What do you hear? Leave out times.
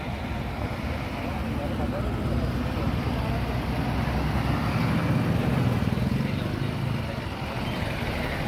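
Street traffic with motor vehicle engines running and passing, and people's voices in the background.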